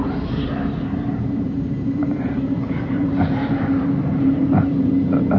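Low, steady droning hum from the film's soundtrack, with faint scattered higher sounds over it, growing slightly louder in the second half.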